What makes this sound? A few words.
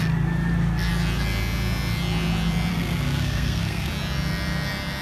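hair clippers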